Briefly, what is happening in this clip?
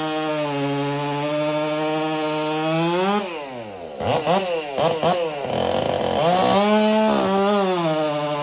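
Large two-stroke gas chainsaw at full throttle cutting through a firewood log. There are two long cuts, and in each the engine pitch sags and recovers under the load.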